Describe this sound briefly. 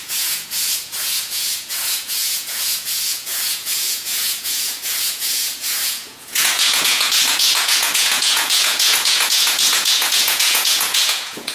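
An aerosol can of Krylon grey primer: the can is shaken, its mixing ball rattling in a steady rhythm, and this is broken by two steady hisses of spraying.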